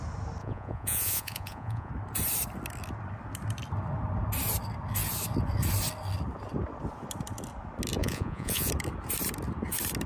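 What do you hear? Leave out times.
Krylon Fusion aerosol spray paint can spraying in many short hissing bursts, light passes of paint over book page edges, with a low rumble underneath.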